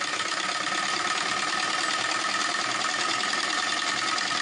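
Domestic sewing machine running steadily, stitching a seam through light cotton fabric with a fast, even rattle of the needle.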